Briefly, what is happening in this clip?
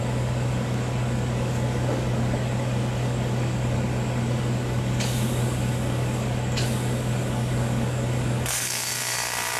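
A steady low hum.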